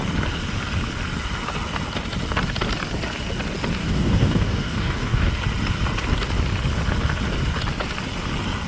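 Mountain bike rolling fast down a dirt singletrack: a steady rush of wind on the microphone mixed with the rumble of the tyres on dirt and a few light rattles from the bike.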